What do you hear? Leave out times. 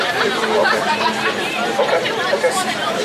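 Crowd chatter: several people talking over one another, no single voice clear enough to follow.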